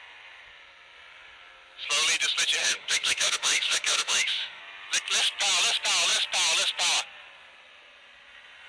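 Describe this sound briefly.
A distant paramotor engine drones overhead, its pitch dipping and rising slightly.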